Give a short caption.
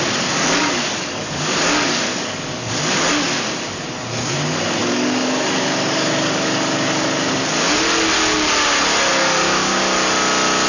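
Small-block Chevy 383 stroker V8 running on an engine dyno. It gets a few short throttle blips.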